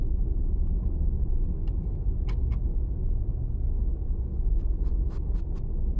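Steady low hum, with faint scratches and a few light ticks from a paintbrush working red paint onto canvas fabric.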